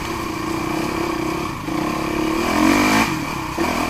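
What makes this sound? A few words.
dirt bike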